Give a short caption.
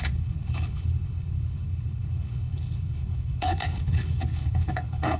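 Kitchen knife blade cutting and scraping through kinetic sand mixed with liquid gallium on a cutting board.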